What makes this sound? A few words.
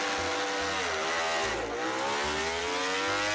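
motorcycle engine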